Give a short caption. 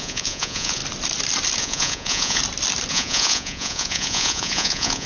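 Thin plastic laminating film crinkling and rustling as it is handled and threaded over the rollers of a hot laminating machine, with a few sharper clicks.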